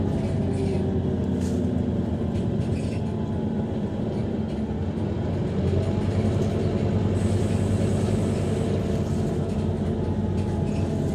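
Scania DC9-16-230 five-cylinder diesel engine of a Scania K230UB bus running steadily under way, heard from inside the bus, with its ZF 6HP504C automatic gearbox in drive. The engine gets a little louder about five and a half seconds in.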